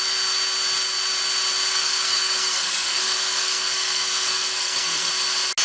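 Bosch cordless drill running at a steady speed, boring a small screw hole through the podium's top. The motor stops for an instant near the end and starts again.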